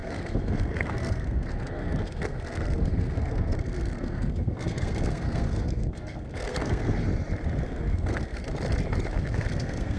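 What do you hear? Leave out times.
Mountain bike riding fast down a gravel and stone trail: tyres crunching over loose stones and the bike rattling and knocking over bumps, with wind rushing over the camera microphone.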